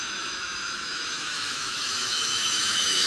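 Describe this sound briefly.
A jet aircraft flying overhead.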